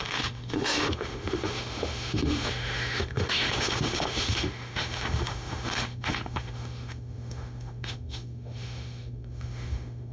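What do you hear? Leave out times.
Unpacking noise: rustling of a cardboard box and crinkling of small plastic bags of screws, with scattered clicks and knocks of plastic clamp parts.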